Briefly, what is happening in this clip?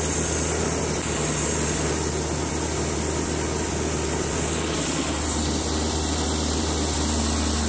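Baker 3665D band sawmill running steadily, its diesel engine humming under the hiss of the band saw as it saws cedar into 6x6 beams.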